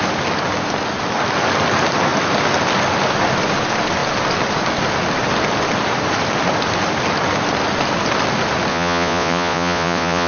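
Steady rain falling: an even hiss with fine drop ticks.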